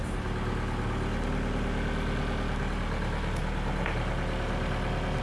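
Forklift engine idling steadily while it holds a suspended boat engine on a chain, with a single short metallic click about three and a half seconds in.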